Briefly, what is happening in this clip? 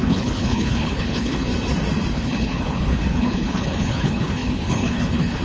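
Covered hopper cars of a freight grain train rolling past, a steady rumble of wheels on rail.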